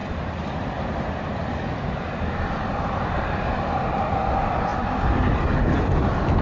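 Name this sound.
jet airliner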